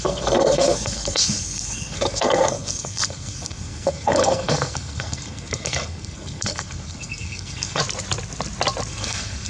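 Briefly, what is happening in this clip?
Eggs being set into a metal pot of water.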